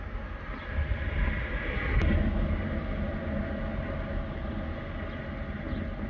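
A vehicle going past: a low rumble that swells to a peak about two seconds in and then eases off, with one sharp click at the peak.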